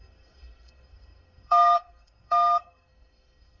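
Two DTMF touch-tones for the digit 1 from a Skype dial pad, about three-quarters of a second apart, keying in 'eleven' at an automated phone line's prompt. Each tone lasts about a quarter of a second.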